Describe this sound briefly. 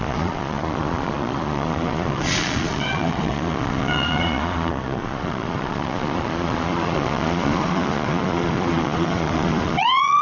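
Fire engine's diesel idling steadily in the station bay.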